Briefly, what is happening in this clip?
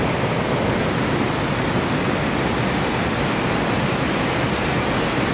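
Roadside waterfall: a steady, even rush of falling water.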